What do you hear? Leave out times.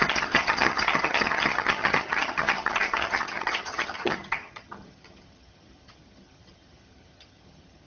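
Audience applause.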